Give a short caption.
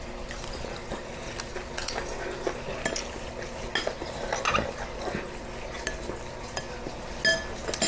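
Spoons and dishes clinking against bowls at a meal table, with soft handling noise between. A few sharp clinks stand out.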